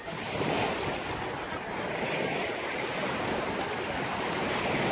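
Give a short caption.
Small waves lapping and washing up a sandy shore.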